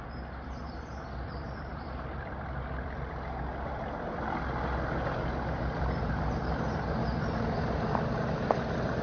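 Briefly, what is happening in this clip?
Class 37 and Class 20 diesel locomotives (English Electric V12 and V8 engines) working hard as they approach, their engine sound growing steadily louder.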